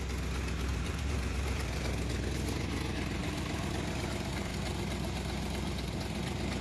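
The engine of a 1949 International rat rod truck idling steadily with an even low rumble.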